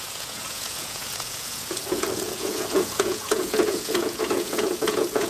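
Curry leaves sizzling in hot oil in a metal pan, a steady hiss. From about two seconds in, frequent sharp crackles and pops come through as the leaves spit in the oil.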